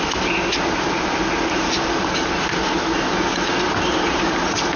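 Rubber timing belt handled and turned in the hand, giving scattered faint clicks and one sharper tick about two and a half seconds in, over a steady low hum.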